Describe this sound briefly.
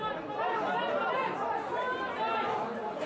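Many voices talking and calling out over one another at a rugby match, a steady babble with no single clear speaker.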